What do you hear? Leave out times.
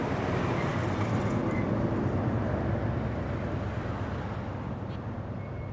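Road traffic passing.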